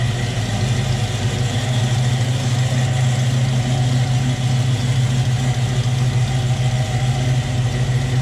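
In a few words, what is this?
car engine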